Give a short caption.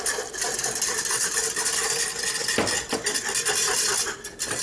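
Wire whisk beating fast against the sides and bottom of an enamel saucepan, a continuous rattling scrape, as milk is whisked into a butter-and-flour roux to make béchamel sauce.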